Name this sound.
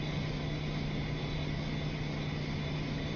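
room hum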